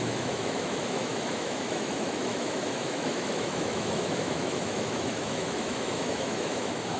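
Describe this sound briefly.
Shallow creek water running over rocks, a steady rushing.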